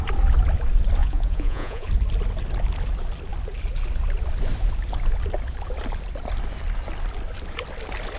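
Wind buffeting the microphone as a heavy, gusting low rumble, over small waves of choppy lake water lapping against the rocky shore.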